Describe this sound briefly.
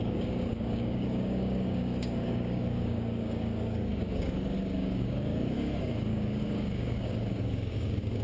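Quad (ATV) engine running under way, close to the microphone, holding a steady pitch with small rises and dips as the throttle changes.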